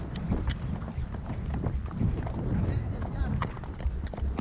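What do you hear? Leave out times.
Hoofbeats of horses moving along a dirt track, irregular knocks over a heavy low rumble of wind on the microphone.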